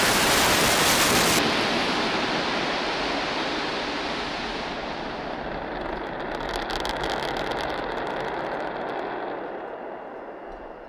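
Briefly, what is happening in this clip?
Starship SN10's Raptor rocket engines firing for the landing burn.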